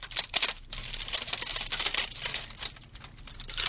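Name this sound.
seaweed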